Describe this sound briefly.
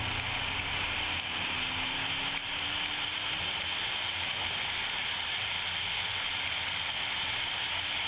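2014 Ford Focus ST's turbocharged 2.0-litre four-cylinder heard inside the cabin, accelerating out of a corner on a wet track.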